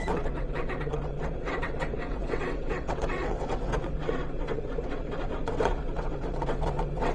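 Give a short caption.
Cricut cutting machine at work cutting printed sticker labels: its motors whir as the carriage and mat move, under a dense run of small clicks and a steady low hum.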